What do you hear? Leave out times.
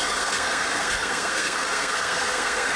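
A steady machine noise: a motor running with an even, unbroken hiss, holding the same level throughout.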